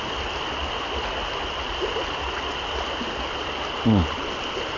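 Creek water running in a steady, even rush. About four seconds in, a man makes a brief low vocal sound that falls in pitch.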